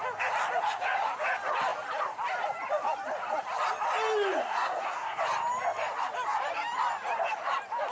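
A pack of hunting dogs barking and yelping without a break, many dogs' voices overlapping.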